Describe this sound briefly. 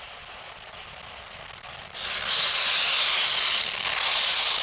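BAe Jetstream Super 31's twin Garrett TPE331 turboprop engines running as the aircraft taxis after landing.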